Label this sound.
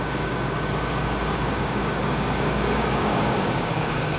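truck engine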